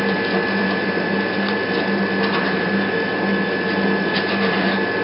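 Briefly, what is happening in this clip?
Steady hum under a low sizzle of a chicken and vegetable kookoo frying in a pan, with a few light clicks and scrapes of a spatula against the pan.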